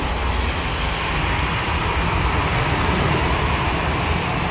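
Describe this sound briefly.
Airbus A320-200 airliner's jet engines during touchdown and landing rollout.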